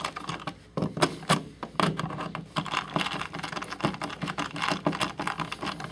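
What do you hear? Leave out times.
Irregular clicking and scraping as a duplex wall receptacle is pushed into a metal electrical box and its mounting screws are driven in with a hand screwdriver.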